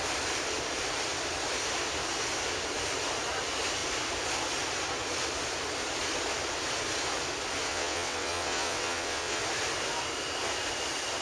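Steady rushing noise beside a standing R68 subway train with its doors open, with no distinct knocks or calls; a faint high tone creeps in near the end.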